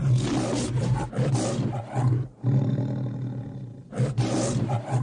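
The MGM logo's lion roar: a lion roaring in two loud bouts, the second about four seconds in, with a lower stretch between them. It cuts off suddenly near the end.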